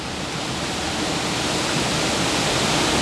Soundscapes > Nature
A deck recording of a thunderstorm that passed my neck of the woods. Audio begins with the sounds of wind and my deck's windchimes. Soon wind driven rain comes in with some moderate thunder rumbles. The rain eventually tapers off. NOTE: This recording is as-is. No edits. There are some "oddball" sounds here & there. A distant train horn can be heard near the beginning. Some people can be heard in a nearby athletic field along with some distant sounds of trucks on a highway. A landscaper's leaf blower can also be heard before the heavy rain kicks in. Near the end distant volunteer firefighter sirens can be head going off and a commercial jet flies by. Recorded with my usual Zoom H6 Essential recorder. Sound edited in AVS audio software.